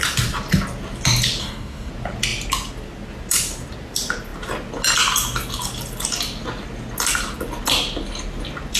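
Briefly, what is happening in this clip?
A person eating a spicy noodle stew with chopsticks.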